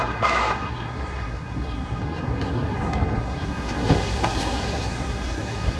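Car horn beeping twice in quick succession, two short toots. Then a low, steady car and traffic noise.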